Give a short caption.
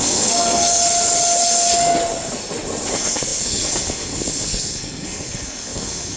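Passenger train running on the track, heard from an open coach window: a steady rumble and rush of wheels on rail with stretches of high wheel squeal, typical of wheels grinding through curves.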